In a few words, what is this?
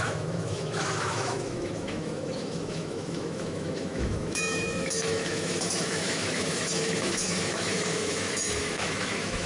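kitchen utensils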